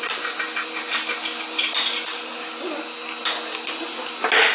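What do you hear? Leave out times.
Scattered metal clinks and taps from hand tools and bolts on the Roxor's Dana 44-type differential as the bearing caps are fitted, over a steady hum.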